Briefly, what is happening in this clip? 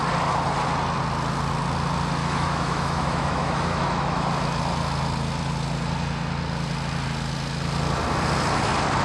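Scamper walk-behind flail mower running steadily, its engine droning with a low hum under the noise of the flail rotor cutting through long grass.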